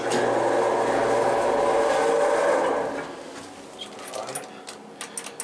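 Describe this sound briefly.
Elevator car doors sliding open.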